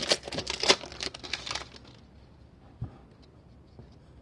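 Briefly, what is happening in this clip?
A 2017 Panini Score football card pack wrapper being torn open and crinkled by hand.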